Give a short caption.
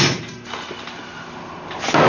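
Scattered faint clicks over a steady low hum.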